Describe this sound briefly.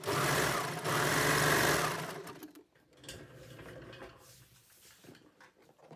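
Baby Lock Imagine overlocker (serger) stitching along a fabric strap.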